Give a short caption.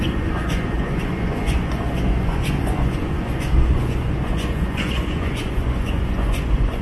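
Footsteps scuffing on pavement, short irregular scrapes over a steady low rumble of street noise.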